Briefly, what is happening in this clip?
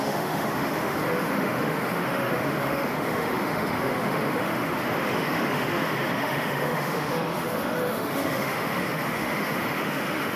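Gas torch flame running steadily at full burn: an even, unbroken rushing noise.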